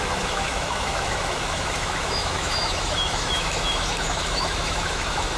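Snowmelt water running and trickling in a small creek between snow banks: a faint, steady babble.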